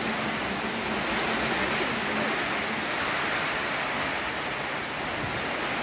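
Torrential monsoon rain pouring onto a flooded yard and the surrounding leaves and roofs, a steady dense hiss of downpour.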